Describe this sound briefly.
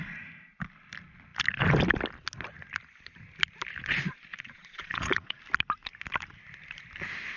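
Water sloshing, splashing and bubbling around a diver's camera as it moves at and below the sea surface, in irregular surges.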